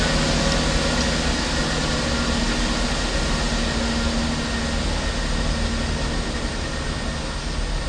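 Class 166 Networker Turbo diesel multiple unit pulling away and moving off, its underfloor diesel engines running with a steady drone that slowly fades as it draws away.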